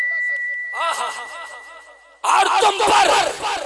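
A steady high-pitched whine over the PA system, with faint voices under it, cuts off about two and a half seconds in. Loud shouted chanting by several voices then bursts out.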